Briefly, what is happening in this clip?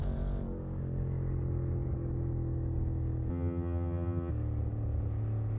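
2020 Ford Mustang's 5.0L V8 heard from inside the cabin while driving.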